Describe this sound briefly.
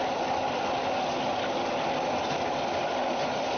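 A high-powered gas wok burner running loud and steady, with beaten eggs sizzling in oil as a metal ladle stirs and scrapes them around the wok.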